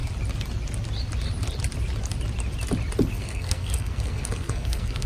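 Wind rumbling on the microphone, with scattered faint ticks and a sharp thump right at the start.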